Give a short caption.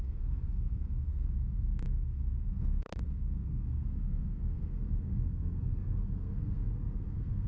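BMW X5 being driven: a steady low rumble of engine and road noise.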